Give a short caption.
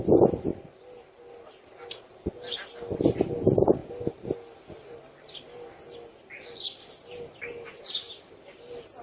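Crickets chirping in a steady pulsing trill.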